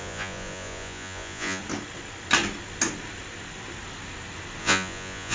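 Short, sharp plastic clicks and knocks, about half a dozen with the loudest about two and four and a half seconds in, as a front-load washing machine's plastic control panel is handled and pushed into place on its press-fit clips.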